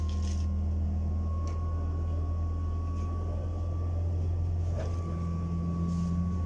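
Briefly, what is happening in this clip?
Inside a ZiU trolleybus on the move: a steady low electrical hum under a faint whine that drifts slightly in pitch, with a few light clicks and rattles.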